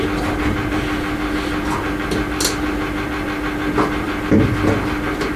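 A few light clicks and taps as a small knob is worked by hand into a wooden cupboard door, over a faint steady hum.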